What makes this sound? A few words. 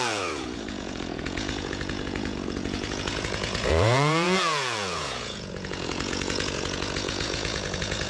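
chainsaw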